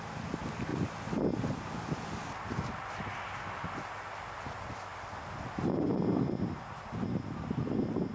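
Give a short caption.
Horse cantering on grass.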